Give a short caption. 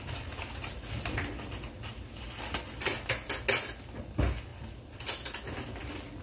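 Large zip-top plastic bag of flour rustling and crinkling as hands open it and dig into the flour.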